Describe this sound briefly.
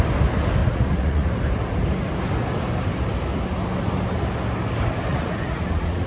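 Ocean surf breaking and washing up the shore: a steady rush of noise.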